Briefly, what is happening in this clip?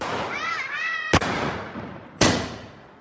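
Fireworks going off in quick succession.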